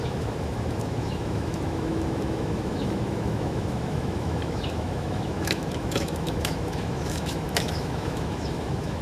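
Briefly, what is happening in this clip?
House sparrows giving short, scattered chirps, a few at a time, over a steady low rumble of distant road traffic.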